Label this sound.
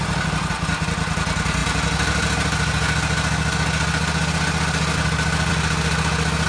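lawn mower engine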